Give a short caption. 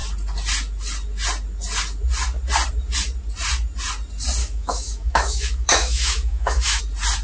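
Wooden spoon stirring a dry flour mix in an aluminium pan.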